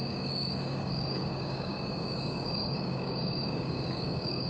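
Steady insect chorus in the woods: a continuous high trill, slightly pulsing, with a fainter steady tone beneath it.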